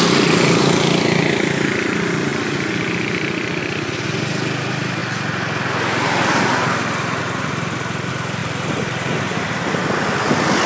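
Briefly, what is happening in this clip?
Motor scooter engine running steadily while riding along a road, under road and wind noise.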